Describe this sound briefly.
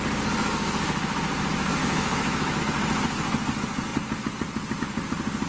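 Sawmill band saw running with its engine drive, a steady mechanical drone with a fast, even pulse, as timber is fed through the blade.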